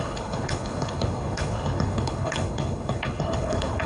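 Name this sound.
clicking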